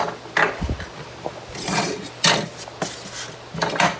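Small toy pieces handled and set down on a hardwood floor: a few sharp clicks and knocks, the loudest near the end, with a short rub or scrape in between.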